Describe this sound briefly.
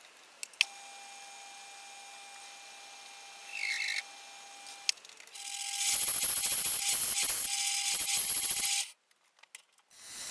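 Metal lathe running with a steady whine while an aluminium bar spins in it, with a few sharp clicks.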